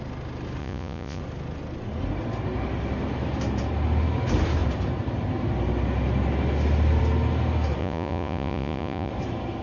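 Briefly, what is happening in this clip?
Scania N94UB OmniCity single-decker bus heard from inside the saloon while under way: its nine-litre five-cylinder diesel running, with steady low road and body rumble.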